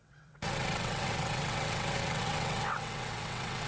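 Petrol engine of a walk-behind trencher running steadily while it cuts a trench in sandy ground. The engine sound starts abruptly about half a second in.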